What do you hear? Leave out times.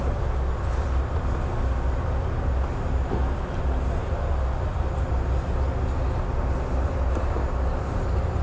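Steady low drone of a large engine running continuously.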